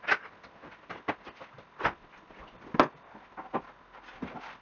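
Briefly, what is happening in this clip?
A long cardboard box and a wooden shelf board being handled on a stone countertop: irregular knocks, taps and scrapes.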